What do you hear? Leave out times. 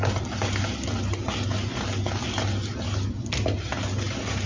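Wire whisk stirring thick cake batter in a bowl: a faint, irregular mixing sound with occasional light clicks of the whisk against the bowl, over a steady low hum.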